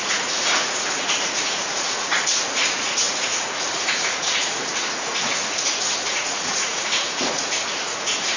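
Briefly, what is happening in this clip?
Steady rain on hard surfaces.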